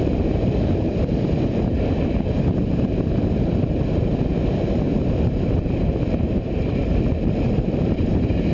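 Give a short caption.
Steady muffled rumble of an adventure motorcycle cruising at a constant speed: engine, road and wind noise on the bike-mounted camera's microphone.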